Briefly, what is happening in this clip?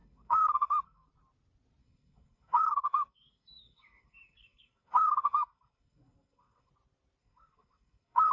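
Zebra dove (perkutut) cooing.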